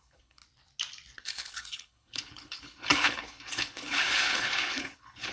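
Crisp flatbread pizza crust being torn apart by hand, crackling and crunching in several bursts that grow louder in the second half.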